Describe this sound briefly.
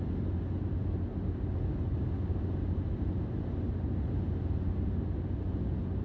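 Steady low rumble of a car driving, engine and road noise running evenly without change.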